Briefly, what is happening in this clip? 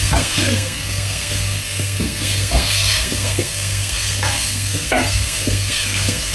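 Floured chicken pieces frying faintly in a metal wok, with a utensil scraping and tapping against the wok as they are turned.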